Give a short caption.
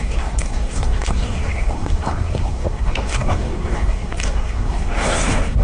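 Eating rice and curry with the fingers from a steel plate: small wet clicks as the rice is mixed and squeezed by hand.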